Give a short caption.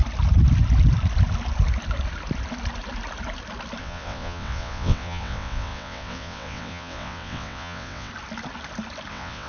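Small shallow stream trickling and running over stones, a steady even rush of water.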